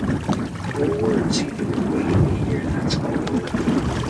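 Steady low noise aboard a small sailing boat, with faint, indistinct speech over it.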